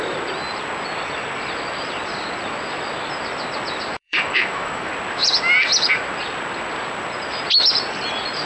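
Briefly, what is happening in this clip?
Wild birds calling at a garden pond.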